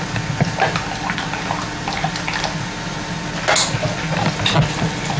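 Scattered light clicks and knocks of kitchen things being bumped, over a steady low hum, with a short hissing rustle about three and a half seconds in and a louder knock about a second later.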